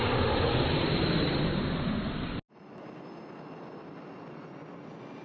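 Jet aircraft engine noise: a loud, dense jet sound swells slightly and then cuts off suddenly about halfway through, giving way to a quieter, steady jet engine whine with a faint high tone.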